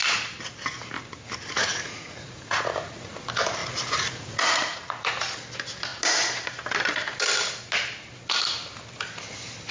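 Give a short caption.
Utility knife blade scoring a strip of hard plastic: a quick run of short, even scraping strokes.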